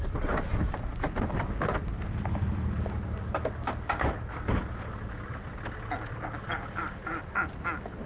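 A series of knocks and clunks from a jostled handheld camera as people climb out of a car and hurry along a pavement, with a few short, distorted voice sounds near the end.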